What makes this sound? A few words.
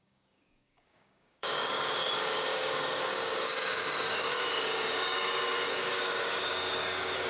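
table saw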